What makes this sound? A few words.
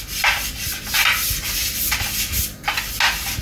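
paper towel rubbing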